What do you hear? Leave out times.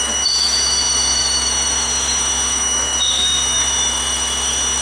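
CNC lathe running and turning a metal part.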